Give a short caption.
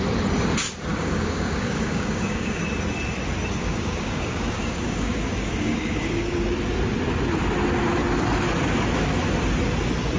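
SEPTA Regional Rail electric train moving along the station platform.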